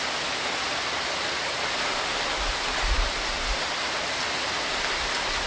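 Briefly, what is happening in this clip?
Steady hiss of hurricane rain falling.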